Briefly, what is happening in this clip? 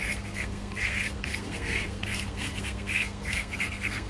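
Pencil scratching faintly on cardboard as it traces around the edge of a paper wing template, in a string of short, quick strokes following the scalloped feather outline.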